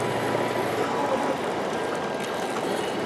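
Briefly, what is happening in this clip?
Scale RC crawler trucks driving through a shallow meltwater stream and over wet mud.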